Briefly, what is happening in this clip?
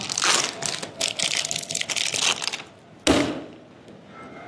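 Plastic wrapping on processed cheese slices crinkling and tearing in irregular bursts as the packet is opened and the slices are peeled out.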